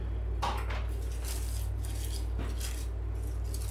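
Light, scattered rustles and clicks of artificial holly and pine stems being handled and pushed into a candle ring, over a steady low hum.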